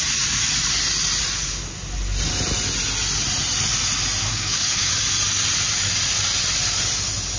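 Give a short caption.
Steam locomotive hissing steam.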